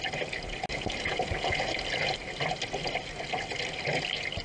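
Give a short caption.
Canoe paddles dipping and pulling through river water, with irregular splashes and water rushing along the hull of a racing canoe under way.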